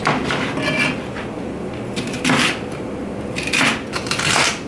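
Chef's knife chopping celery stalks on a cutting board: a handful of sharp knocks of the blade through the celery onto the board at uneven intervals, the loudest about three and a half seconds in.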